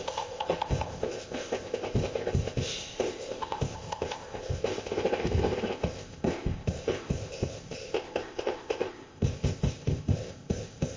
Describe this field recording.
Street artist drummers in Central Park near the bandstand. Recorded with a Sound devices Mix Pre 3 and 2 Beyer lavaliers.